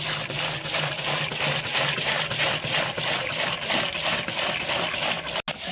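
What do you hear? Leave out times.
Diesel pouring from a jerrycan into a steel drum, a continuous splashing gush of liquid.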